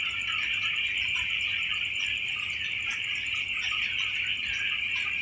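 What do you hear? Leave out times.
Night insects, crickets chirring in a steady high trill.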